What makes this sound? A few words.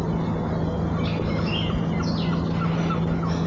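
bird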